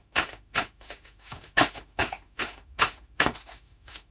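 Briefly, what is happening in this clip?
A deck of tarot cards being shuffled by hand.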